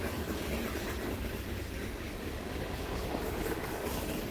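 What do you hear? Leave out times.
Freight cars (autoracks, covered hoppers and tank cars) rolling past close by: a steady heavy rumble of steel wheels on rail.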